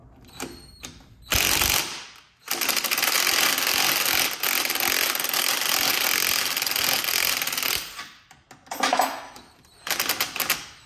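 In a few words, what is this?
impact wrench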